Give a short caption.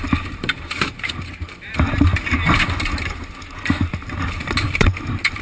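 Clatter of roller hockey play on a concrete rink, close up from a goalie's helmet: sticks, ball and inline skate wheels on the surface, with scattered sharp knocks.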